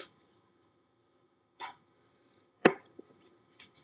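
Two short sniffs as a roll-on perfume bottle is held under the nose and smelled, then one sharp knock, the loudest sound, followed by faint small handling clicks.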